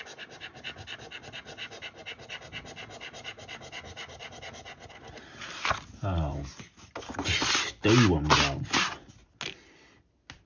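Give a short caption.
A coin scratching the scratch-off coating from a paper scratchcard, a fast continuous rasping of short strokes, broken by two brief pauses.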